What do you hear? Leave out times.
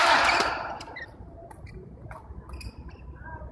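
Badminton rally.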